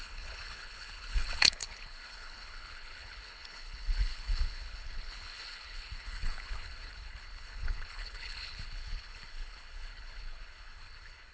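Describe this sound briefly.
River water rushing and splashing around an inflatable canoe running rapids, heard through an action camera's housing.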